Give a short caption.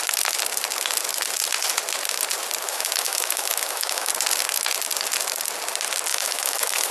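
Wood campfire crackling and popping.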